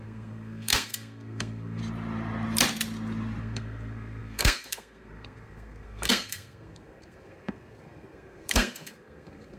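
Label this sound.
staple gun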